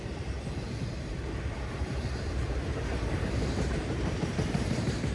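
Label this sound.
freight train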